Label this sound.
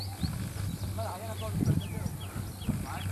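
people talking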